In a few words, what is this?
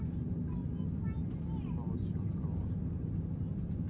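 airliner cabin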